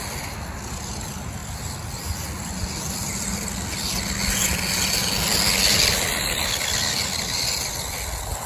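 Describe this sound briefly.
High-pitched whine of a brushless electric motor in a Feiyue FY01 RC short course truck, converted to rear-wheel drive, rising and falling as the throttle is worked while it runs across grass.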